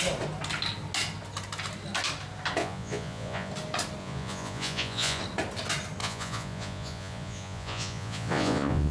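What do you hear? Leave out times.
Background ambience.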